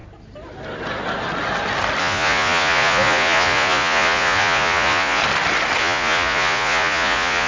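Audience applause, building up from about half a second in and then going on steadily.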